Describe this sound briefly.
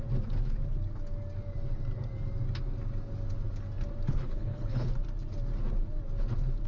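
Ponsse Scorpion King harvester running, heard from inside the cab: a steady engine drone with a steady higher whine over it. Frequent sharp knocks and cracks come as the H7 harvester head grips, feeds and delimbs a felled tree stem.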